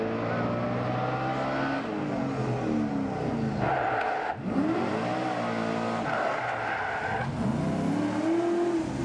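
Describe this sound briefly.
Engine of a fire drill team's motorized racing rig revving hard as it runs down the track, its pitch climbing and falling several times.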